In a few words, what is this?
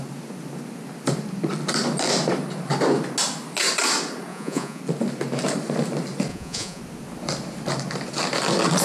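packing tape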